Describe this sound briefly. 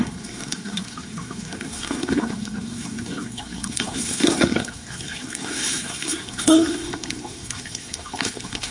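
A 1975 American Standard Cadet toilet flushing a bowl loaded with wood ash.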